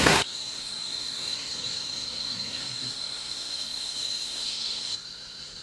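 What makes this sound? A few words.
footsteps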